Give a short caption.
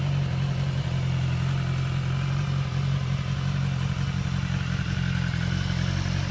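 BMW S1000XR's inline-four engine idling steadily, growing slightly louder as it goes on.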